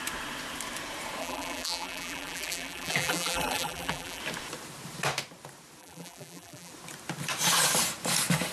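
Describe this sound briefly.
Hard plastic toy parts being handled and snapped together.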